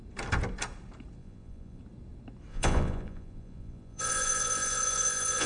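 An old-fashioned desk telephone's bell rings once, a steady ring of about a second and a half that starts about four seconds in and stops just before the end. Before it come a few sharp knocks, the loudest about two and a half seconds in.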